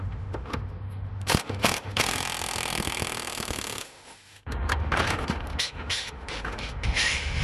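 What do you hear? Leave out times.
Cordless impact wrench with a socket spinning rusty nuts off the carriage bolts of a wooden gate's strap hinges. It hammers in several runs of rapid impacts.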